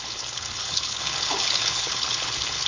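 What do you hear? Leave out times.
Egg-coated dried fish frying in hot oil in a skillet.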